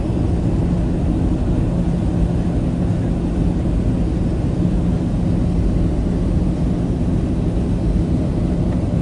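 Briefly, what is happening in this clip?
Airliner cabin noise from a Boeing 737 on descent, heard at a window seat: a steady low rumble of jet engines and airflow with a constant low hum.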